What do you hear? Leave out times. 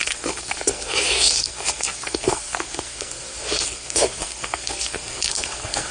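Close crunching bites and chewing of sauce-coated fried chicken.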